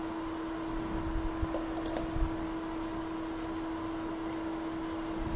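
A steady electrical hum with faint, scattered light ticks, as of a small brush or swab cleaning flux off a phone logic board. There is one soft knock near the end.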